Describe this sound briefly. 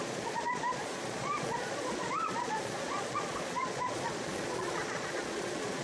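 A stream cascading over rocks at a small waterfall, rushing steadily.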